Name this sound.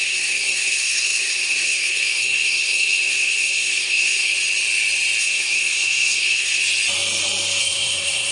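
power tool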